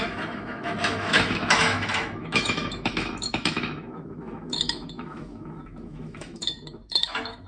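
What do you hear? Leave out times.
Marbles rolling off a wooden marble run and dropping into a glass tumbler of water, with many quick clinks and knocks against the glass and each other.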